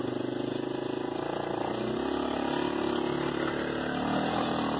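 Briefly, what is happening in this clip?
Arctic Cat 375 automatic 4x4 ATV's single-cylinder four-stroke engine running under way as the quad is ridden. The engine note falls and rises a few times with the throttle and speed.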